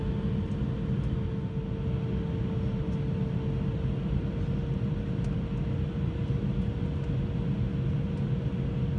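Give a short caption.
Airbus A320 cabin noise heard from a seat over the wing: steady engine drone and airflow rumble.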